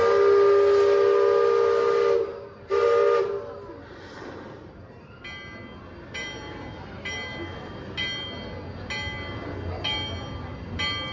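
Liberty Belle riverboat's steam whistle sounding a long blast of several tones together, then a short second blast about two and a half seconds in. A bell follows, struck about once a second, roughly seven times.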